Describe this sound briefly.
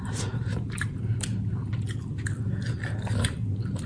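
A person chewing food close to the microphone.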